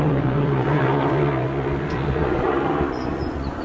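Police helicopter flying low overhead, a steady engine and rotor drone that slowly fades as it moves off.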